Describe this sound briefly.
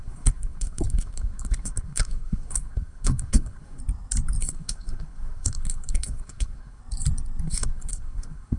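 Continuous typing on a laptop keyboard: a dense, irregular run of key clicks with brief lulls.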